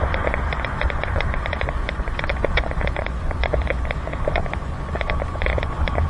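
Wind buffeting a helmet camera's microphone on a moving bicycle, a steady low rumble, with many small irregular clicks and rattles.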